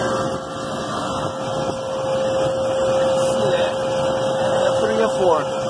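Steady machinery hum of running refrigeration equipment: an even whir with one constant tone held throughout. A brief voice is heard near the end.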